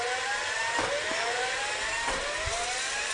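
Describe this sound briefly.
Small battery-powered K'NEX motor whining as it drives a ride model.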